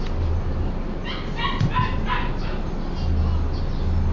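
A small dog yapping several times in the background, short high barks about a second in. Sharp plastic clicks from handling a Glock 19 airsoft pistol, one right at the start and one about two seconds in.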